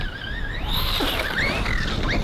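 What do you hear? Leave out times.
Force RC Epidemic RC truck's motor whining, its pitch sliding up and down with the throttle.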